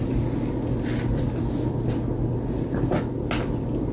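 A metal spoon stirring thick chili in a plastic pressure-cooker pot: faint scraping, with a few light taps of the spoon against the pot about three seconds in.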